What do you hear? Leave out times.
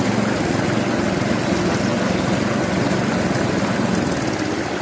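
Rushing water of shallow river rapids around boulders, with the steady drone of a small boat engine underneath.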